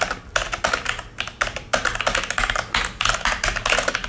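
Logitech G413 mechanical keyboard being typed on fast, with keystroke clicks in quick runs broken by short pauses.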